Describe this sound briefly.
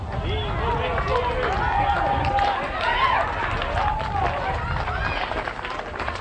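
Distant voices calling out across an open ball field.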